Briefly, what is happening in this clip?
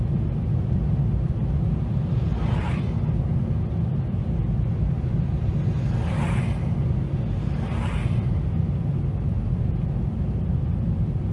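Steady low road and engine rumble of a moving car, heard inside the cabin through a dashcam microphone.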